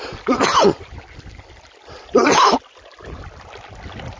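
Shallow river trickling over rocks, with two short, loud vocal sounds breaking in, about half a second and two and a half seconds in.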